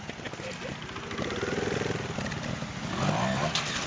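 Trials motorcycle engine running on and off the throttle, revving up in rising bursts from about three seconds in as the bike is driven through a shallow stream. Water splashes near the end.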